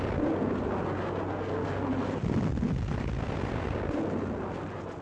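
The long rumble that follows a heavy artillery gun's blast, a dense noisy roll that fades away near the end.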